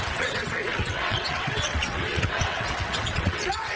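Live basketball court sound in an arena: a basketball bouncing on the hardwood floor and sneakers squeaking, over a steady crowd murmur.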